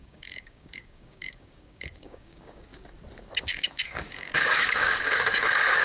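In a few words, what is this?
wind noise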